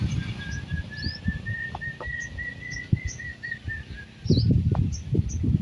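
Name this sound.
birds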